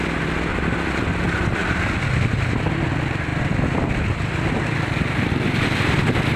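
Motorbike riding through floodwater on a submerged road: the engine runs steadily under wind noise on the microphone and the hiss and slosh of water thrown up by the wheels. The water noise grows louder near the end as a blue auto-rickshaw passes close alongside, splashing through the flood.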